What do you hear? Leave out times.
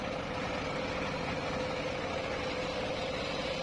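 Homemade engine-driven circular sawmill running steadily while its spinning blade rips lengthwise through a mahogany log, a continuous drone with a steady whine over it.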